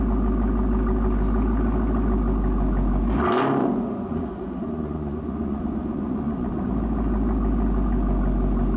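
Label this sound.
car exhaust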